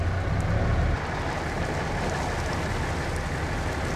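Steady rushing hiss of rain and wind on the camera microphone, with a few faint ticks of drops, during a tornadic thunderstorm. A low rumble underneath stops about a second in.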